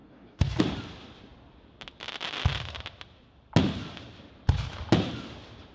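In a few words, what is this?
fireworks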